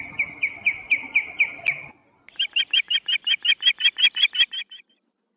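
Osprey calling: a run of short, sharp whistled notes, about four or five a second. After a brief pause comes a second, higher and quicker run, which stops about four and a half seconds in.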